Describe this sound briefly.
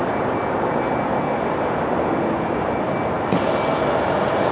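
Steady outdoor background noise.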